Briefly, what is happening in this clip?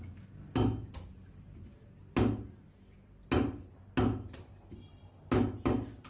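A cleaver chopping on a wooden block: seven heavy, irregularly spaced chops, some in quick pairs.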